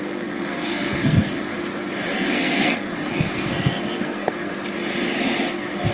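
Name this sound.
breathing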